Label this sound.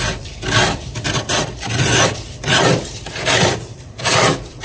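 frost scraping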